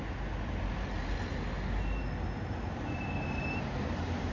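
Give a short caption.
Double-decker buses and other road traffic passing.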